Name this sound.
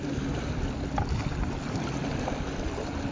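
ship horn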